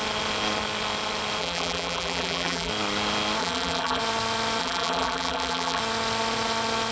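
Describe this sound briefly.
Electric motor and propeller of an FPV radio-controlled plane, heard from its onboard camera.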